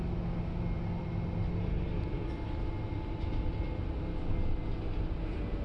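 Interior noise of a city bus on the move: a steady low engine and road rumble with a thin, steady whine above it.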